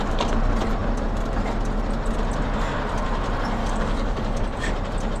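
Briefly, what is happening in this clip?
Ford Cargo 2520 diesel truck heard from inside the cab while rolling: a steady low engine and road rumble under a dense, irregular clatter of cab and body rattles.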